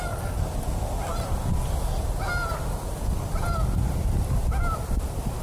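A flock of geese flying overhead, honking about once a second, over a low rumble.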